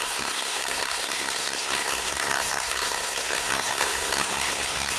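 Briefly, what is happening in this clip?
Two cordless brushless impact drivers, a Kobalt XTR 24V and a Milwaukee M18 Fuel Gen 3, hammering together as they drive long 8-inch T50 screws under heavy load.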